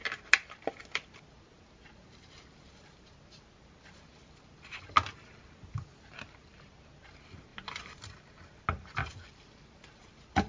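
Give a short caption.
Knife cutting a block of butter into sticks and cubes on a wooden cutting board: scattered taps and knocks of the blade on the wood at irregular intervals, with a few short rustling spells from the butter's wrapper.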